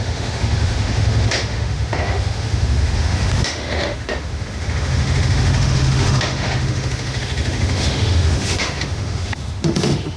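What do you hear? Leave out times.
Metal cooking utensils clattering and scraping in scattered knocks over a steady low rumble.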